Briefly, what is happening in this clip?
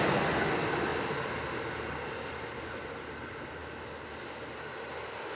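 Three coupled DB class 650 diesel railcars.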